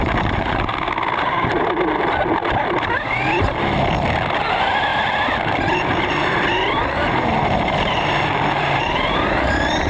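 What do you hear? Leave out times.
On-board sound of an electric Traxxas RC car racing: its brushless motor and gear drive whine, the pitch rising and falling again and again as the throttle comes on and off, over steady tyre and road noise, heard from a camera mounted on the chassis.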